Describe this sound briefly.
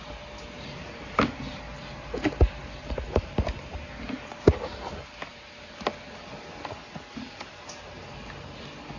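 Plastic wiring-harness connectors and braided wire leads being handled and pushed into place inside a generator, making scattered irregular clicks and taps over a steady background hum.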